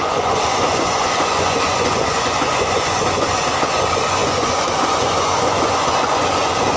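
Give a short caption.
Passenger train coaches rolling past close by, a steady loud rumble and rattle of wheels on rail.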